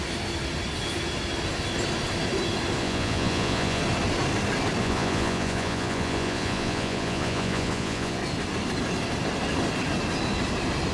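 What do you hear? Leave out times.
Empty coal hopper cars of a freight train rolling past: a steady rumble and clatter of steel wheels on the rails, with faint high wheel squeal.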